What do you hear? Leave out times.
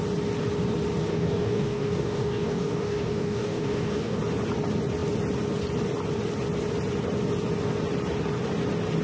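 Barge unloading machinery running with a steady, unchanging hum, over a dense continuous rush and rattle of cobblestones flowing down through the slot in the hold floor.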